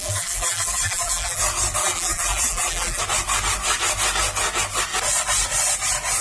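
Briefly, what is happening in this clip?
A small hand brush scrubbing rust off a steel knife blade in a tray of liquid: fast, even back-and-forth strokes.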